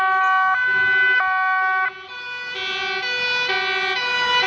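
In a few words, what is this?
siren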